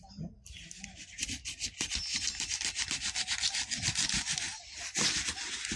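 An axe blade scraped rapidly back and forth over a plastic-wrapped cardboard parcel, a fast run of scraping strokes starting about half a second in.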